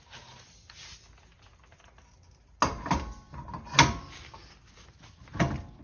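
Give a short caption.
Alloy wheel being hung back onto a car's front hub studs: several heavy knocks as the wheel is pushed into place.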